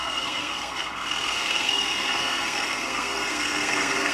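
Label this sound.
wood lathe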